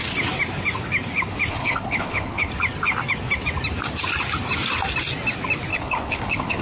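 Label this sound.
animal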